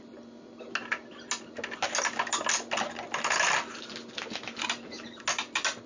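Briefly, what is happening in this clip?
Irregular metallic clicks and clinks of an adjustable wrench working a snowblower engine's oil drain plug as it is screwed back in and tightened.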